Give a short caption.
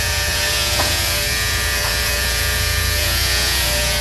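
Andis electric dog clipper with a guard comb buzzing steadily as it is run through the fur on a puppy's head, with a low hum underneath.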